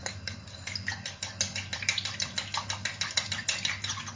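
A utensil beating egg yolk and milk in a small glass bowl: a quick, steady run of light clicks against the glass.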